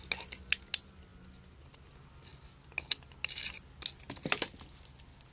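Metal hand tools picking and scraping at wet clay and small stones: scattered light clicks and scrapes, a few sharper ticks about two and a half and four seconds in.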